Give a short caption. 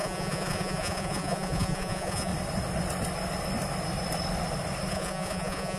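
Rice combine harvester's diesel engine running steadily as the machine drives along, with a steady high whine over it.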